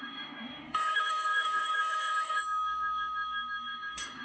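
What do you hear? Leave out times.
A telephone bell ringing in the classic pattern.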